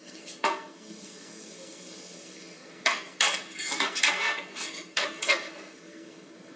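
A utensil clinking and scraping against a clay pot while stirring fish curry. There is one knock about half a second in, then a quick run of about eight clinks between about three and five and a half seconds in, over a steady low hum.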